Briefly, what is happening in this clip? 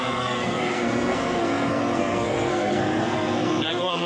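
Three-cylinder 30 hp racing outboard motors running flat out, a loud, steady drone whose pitch sweeps briefly several times as boats pass or change throttle.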